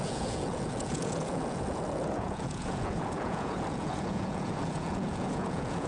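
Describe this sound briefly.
Wind rushing over the microphone of a camera on a bicycle descending a mountain road at speed: a loud, steady wind noise.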